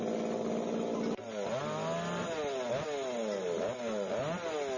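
Two-stroke chainsaw engine running at a steady speed, then revved over and over, its pitch jumping up and sliding back down about twice a second.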